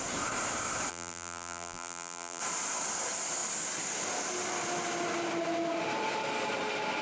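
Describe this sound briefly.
Electric commuter train running through a station: a steady rumble of wheels on rail with a high hiss.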